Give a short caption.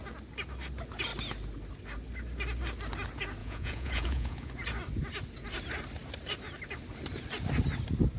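A flock of gulls and mallard ducks calling over and over in short calls.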